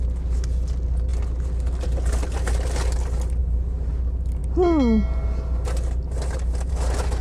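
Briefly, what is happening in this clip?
Eating sounds: chewing and the crinkling of a paper burger wrapper, over a steady low hum.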